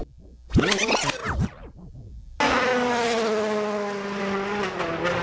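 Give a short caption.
Rally car engine at high revs, its pitch falling steadily as the car passes and draws away.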